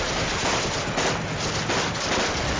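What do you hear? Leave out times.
Loud, continuous automatic gunfire: machine guns firing in long overlapping bursts.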